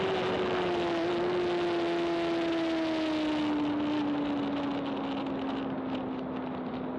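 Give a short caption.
Onboard sound of a 2007 Honda CBR600RR's inline-four engine running hard at race pace, its pitch climbing and falling slowly with throttle and speed.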